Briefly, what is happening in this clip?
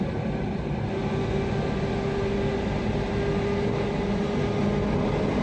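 ET2M electric train heard from inside the carriage, running with a steady rumble from the wheels and track. Over it the traction motors whine with several tones that rise slowly and evenly in pitch as the train gathers speed.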